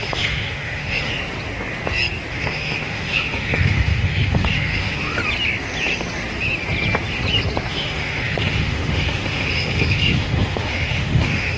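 Many small birds chirping and chattering continuously, with footsteps on a dirt track and a few gusts of low rumble near the middle and towards the end.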